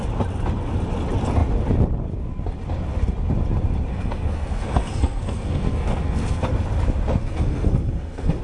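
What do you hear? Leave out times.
Narrow-gauge passenger carriage of the Talyllyn Railway running along the line: a steady, loud rumble with wheels clicking over the rail joints, and a few brief faint high squeaks.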